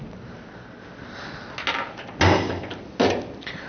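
Trunk lid of a 1971 Chevrolet Chevelle SS being unlatched and lifted open: a few short clunks and clicks, the loudest about two and a half seconds in.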